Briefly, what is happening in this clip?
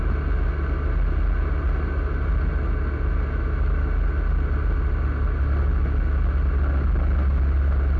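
Motorcycle at steady road speed, its engine running evenly under a loud, constant wind rush with a heavy low rumble on the bike-mounted microphone. The rider's loose shirt is flapping in the wind.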